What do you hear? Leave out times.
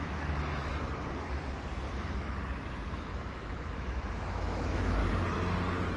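Street traffic.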